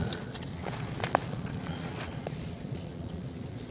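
Steady high-pitched drone of insects, a swamp insect chorus, with a few faint clicks over it.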